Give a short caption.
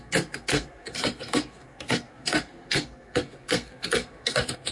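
Foundation bottles being set down one after another on a clear acrylic tiered shelf.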